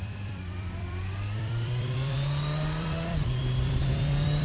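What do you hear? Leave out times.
Turbocharged Suzuki Hayabusa inline-four engine accelerating hard, its pitch climbing.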